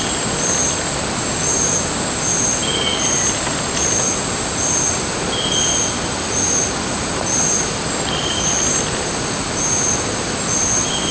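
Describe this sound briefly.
Rainforest insect chorus.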